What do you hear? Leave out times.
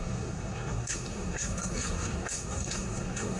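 Close-up eating sounds: a person biting and chewing sticky, glazed meat off the bone, with scattered short crunchy clicks and smacks.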